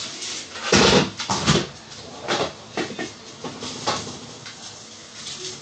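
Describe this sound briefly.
A string of knocks and clatters from things being handled and moved about in a kitchen.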